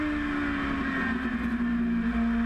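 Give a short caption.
Dwarf race car's motorcycle engine at racing speed, heard from inside the cockpit: its pitch climbs under acceleration and drops on each lift or shift, several times over, with wind and road noise throughout.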